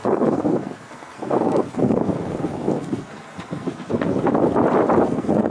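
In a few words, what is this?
wind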